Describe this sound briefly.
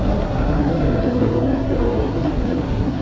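KTM Duke 200 motorcycle with an Akrapovic exhaust, its single-cylinder engine heard close from the rider's seat, revving up and down as it accelerates and shifts through the gears.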